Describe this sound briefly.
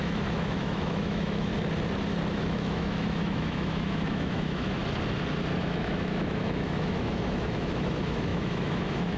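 Quarter midget's small single-cylinder engine running steadily under way, heard close up from the car's onboard camera, with a steady rush of noise under it and other quarter midgets running nearby.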